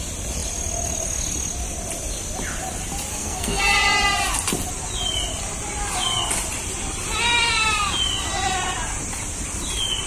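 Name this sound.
goat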